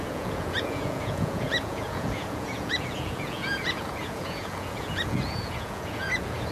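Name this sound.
grebe chick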